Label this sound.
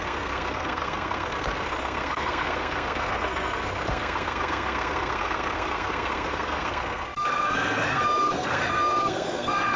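reversing alarm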